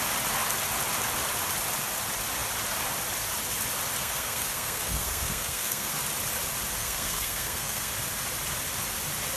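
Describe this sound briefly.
Torrential thunderstorm rain: a steady, heavy hiss of rain pouring onto roofs, lawns and pavement.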